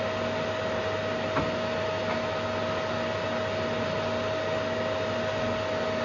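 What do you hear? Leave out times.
Canister vacuum cleaner running steadily, its motor giving a constant whine over the rush of suction, with a few light knocks.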